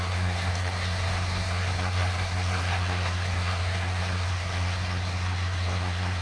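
Vehicle engine running steadily with a low, even hum; near the end a fast ticking clatter joins in.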